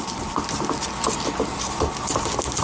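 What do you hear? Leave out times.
Handling noise of gloved hands fitting a new white O-ring gasket onto a plastic oil filter housing cap.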